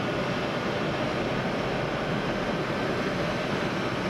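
Pratt & Whitney F117-PW-100 turbofans of a C-17 Globemaster III (RCAF CC-177) idling on the ground: a steady rushing noise with a faint steady whine.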